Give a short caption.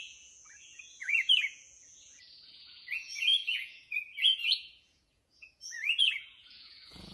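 Black-crested bulbul singing.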